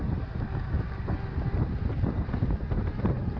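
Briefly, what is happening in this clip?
Wind buffeting the microphone during a fast ride on a Scott E-Genius electric mountain bike, with scattered knocks and rattles from the bike over rough trail.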